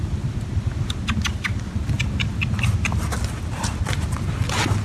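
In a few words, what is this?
horse hooves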